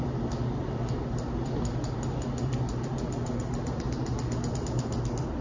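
A cartridge injection pen's dose knob clicking as it is turned: a run of small, faint ratchet clicks that come faster and faster, then stop about five and a half seconds in.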